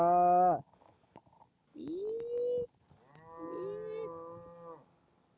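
Cattle bellowing: three long, low moos, the loudest at the very start, a shorter one that rises in pitch about two seconds in, and a longer, steadier one from about three and a half to five seconds. The cattle are bellowing because they are hungry.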